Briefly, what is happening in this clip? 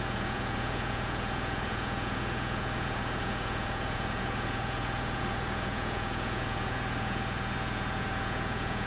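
Onan Marquis Gold 5500 RV generator running steadily after its oil change.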